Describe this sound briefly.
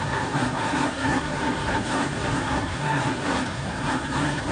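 Tractor engine running steadily as the tractor drives along, heard from inside its cab.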